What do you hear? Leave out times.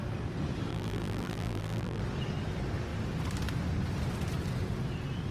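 Outdoor ambience: a steady low rumble of background noise with a few faint, short bird chirps.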